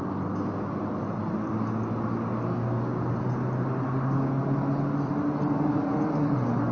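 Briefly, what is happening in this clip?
Outdoor ambience picked up by the nest-cam microphone: a steady low rush of background noise with rapid, faint high chirping ticks throughout.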